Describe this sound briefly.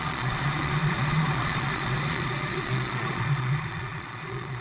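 Wind rushing over a pole-mounted GoPro's microphone in fast flight under a small speed wing, a loud steady rush that swells and eases.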